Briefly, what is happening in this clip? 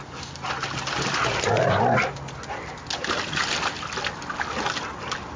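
A husky and a Nova Scotia Duck Tolling Retriever vocalising in rough play.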